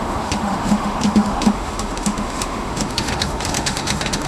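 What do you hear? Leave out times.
Light, irregular clicks and taps of a hex driver and small metal parts as screws are driven into a scale RC truck's metal chassis rails, over a steady low hiss.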